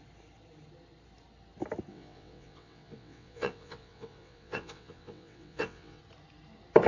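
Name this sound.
spot welder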